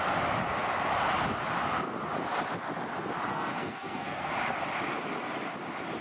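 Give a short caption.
Heavy lorries and cars passing on a dual carriageway below: a steady rush of tyre and engine noise.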